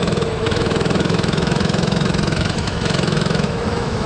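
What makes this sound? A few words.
mini bike engine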